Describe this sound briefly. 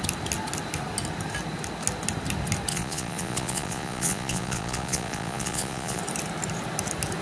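A metal-tipped beater clicking quickly and irregularly against a glass bowl while egg and milk batter is whisked.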